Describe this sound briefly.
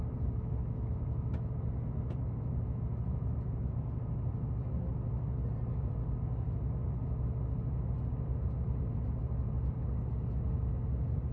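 Interior running noise of a Class 158 diesel multiple unit at speed: a steady low rumble of the underfloor diesel engine and the wheels on the rails, heard from inside the carriage.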